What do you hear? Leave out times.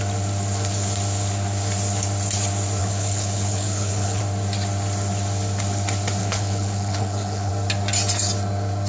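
Poppadom frying in hot oil in an iron karahi, the oil sizzling.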